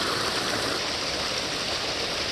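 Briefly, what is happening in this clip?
Water rushing steadily over a pond's stone spillway, a constant unbroken rush.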